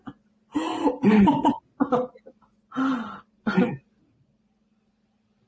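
Several short bursts of a person's voice without clear words, spread over about four seconds, then the sound cuts off to silence.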